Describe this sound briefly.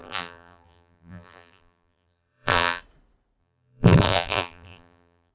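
Playing cards being handled on a tabletop: short, scattered slaps and rustles as cards are laid down, picked up and squared.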